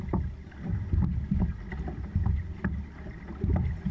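Water slapping and knocking against a drifting boat's hull, with wind buffeting the microphone as a rough low rumble. Sharp knocks come every half second or so.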